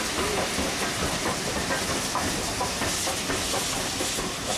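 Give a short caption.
Steam train approaching and passing.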